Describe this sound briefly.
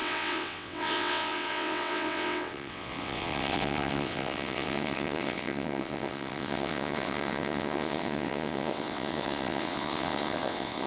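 Train running with a steady rumble.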